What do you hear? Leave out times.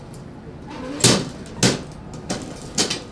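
Metal apartment mailbox being worked: clunks and clicks of its small hinged door and lock.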